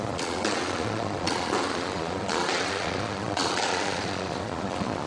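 Squash rally: a squash ball being struck with rackets and smacking off the court walls. The sharp hits come in pairs about a quarter second apart, roughly once a second, over a steady low hum.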